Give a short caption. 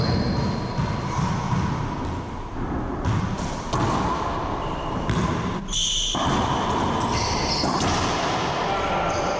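Racquetball play on an enclosed hardwood court: the ball smacking off racquets, walls and floor again and again, with sneakers squeaking in short high chirps, all echoing in the court.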